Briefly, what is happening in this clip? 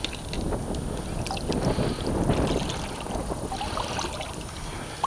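Footsteps wading and splashing through shallow creek water, with wind rumbling on the microphone.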